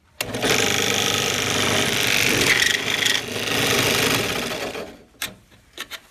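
Drill press bit cutting through aluminum J channel held in a wooden jig: a loud, rough grinding noise that starts suddenly about half a second in and lasts about four and a half seconds. After it come a series of sharp clicks and knocks as the channel is handled and shifted along the jig.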